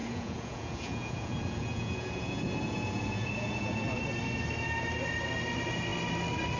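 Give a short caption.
CPTM 8500-series electric multiple unit pulling away from a station.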